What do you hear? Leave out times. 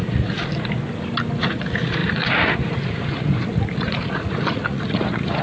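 Raw blue marlin flesh being pulled and torn apart by hand: scattered small wet clicks and smacks.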